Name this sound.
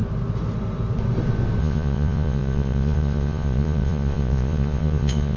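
machinery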